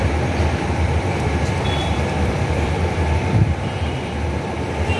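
Steady low drone of running machinery, with a short knock about three seconds in.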